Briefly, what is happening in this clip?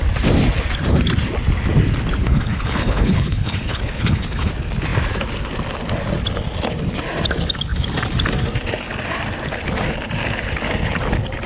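Wind buffeting a bike-mounted camera's microphone while a mountain bike rolls fast over a gravel dirt road, with a steady rumble from the tyres.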